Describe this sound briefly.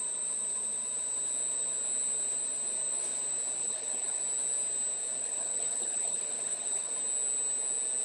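Rivett 608 lathe started up.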